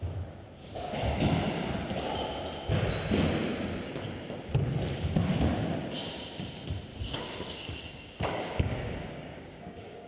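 Badminton rally in a large sports hall: repeated thuds of players' footsteps and lunges on the court floor, with sharp knocks of rackets striking the shuttlecock.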